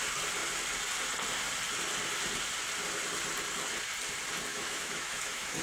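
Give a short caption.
Chow mein noodles sizzling in a hot pan as they are stir-fried.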